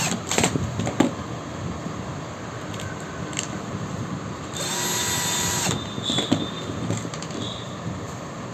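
Cordless drill-driver driving screws into an angle grinder's housing: two short runs of about a second each, near the start and about four and a half seconds in, with a few sharp clicks between them.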